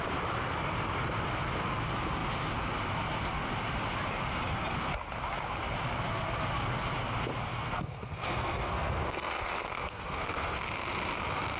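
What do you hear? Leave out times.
Aerial fireworks shells going off, with a few sharp bangs standing out over a steady, loud rumbling background noise.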